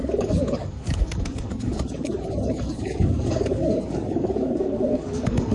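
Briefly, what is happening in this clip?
Several Mookee pigeons cooing together, their low coos overlapping without pause, with a few brief sharp clicks among them.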